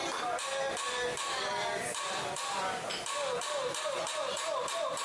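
Rapid, steady metal clacking, about four strikes a second: a hibachi chef's spatula beaten against the steel griddle, with voices over it.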